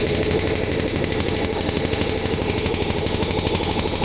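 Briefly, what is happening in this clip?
Diesel engine of a tubewell irrigation pump running steadily with a fast, even chugging beat, driving the pump by belt to lift water.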